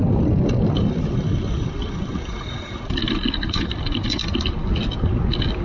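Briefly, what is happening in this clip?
Ride noise from a bicycle-mounted action camera.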